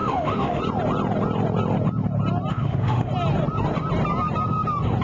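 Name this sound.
police siren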